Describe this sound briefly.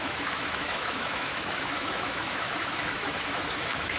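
Steady rushing background noise, like running water, with a few short faint clicks.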